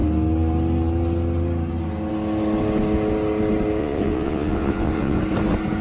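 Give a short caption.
Vehicle engine running steadily while driving.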